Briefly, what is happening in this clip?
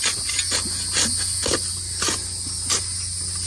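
Insects droning steadily over a low steady hum, with scattered light clicks and knocks at irregular moments.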